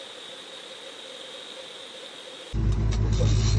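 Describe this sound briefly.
A steady high whine and a lower hum over faint hiss, as picked up by an underwater fishing camera hanging on the line.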